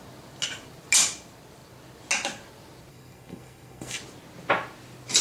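A series of short knocks and scrapes of wood being handled on a workbench as a wooden block and the oak vise jaw are shifted into place, about six in all, the loudest about one and two seconds in.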